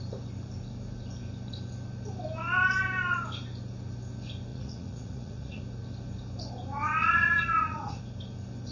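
Domestic cat meowing twice, about four seconds apart: two drawn-out calls, each about a second long, rising then falling in pitch.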